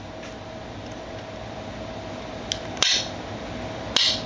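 Wera 7461 torque screwdriver driving a screw into a wood block, its torque-limiting mechanism giving two sharp clicks about a second apart as the set torque of about 11 inch-pounds is reached. A steady hum runs underneath.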